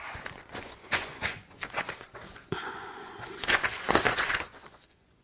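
Rustling and light clicking as plastic-bagged plastic kit parts are handled and set down and a paper instruction sheet is picked up and shuffled; the handling sounds stop about four and a half seconds in.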